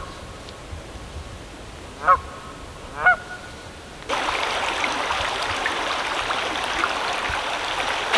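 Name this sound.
creek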